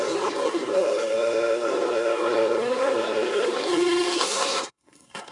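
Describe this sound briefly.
Steam locomotive's chime whistle blowing one long blast of several steady tones over a hiss.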